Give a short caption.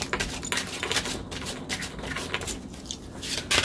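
Deck of cards being shuffled and handled: a quick, irregular patter of light card clicks and flicks.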